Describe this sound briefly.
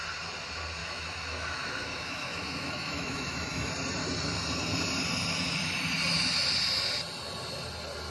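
Simulated steam hiss from the sound decoder of a Märklin H0 model class 44 steam locomotive, steady with a low hum beneath.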